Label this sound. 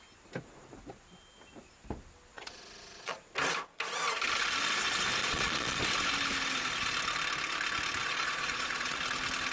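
truck engine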